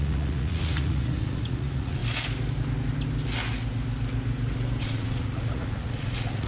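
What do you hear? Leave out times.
Chickens clucking over a steady high insect buzz.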